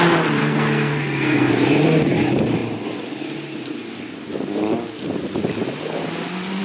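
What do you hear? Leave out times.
Renault Clio Sport rally car's engine at full throttle.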